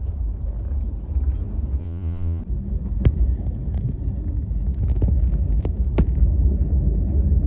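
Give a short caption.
Rajdhani Express passenger coach running along the track, heard from inside: a steady low rumble.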